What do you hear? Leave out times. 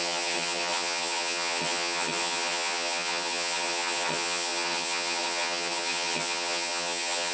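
Star SR20 sliding-head CNC lathe running and cutting a brass banjo fitting dry at slowed speeds: a steady machine whir with several steady high tones and a few faint ticks.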